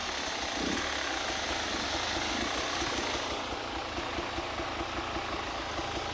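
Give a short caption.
Beta enduro motorcycle engine running at low speed while climbing over wet rock.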